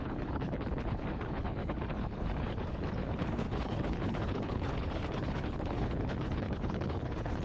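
Wind buffeting the microphone: a loud, steady rumble and hiss that does not change.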